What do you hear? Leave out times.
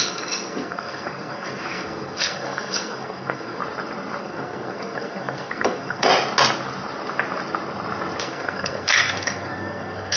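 Kitchenware being handled while cooking: a dozen or so sharp clinks and knocks of utensils against dishes and a pan.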